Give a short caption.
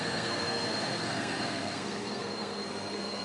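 Eureka NEU180B Power Speed bagless upright vacuum running over carpet, with a steady high motor whine and a lower hum that wavers up and down in pitch as it is pushed back and forth.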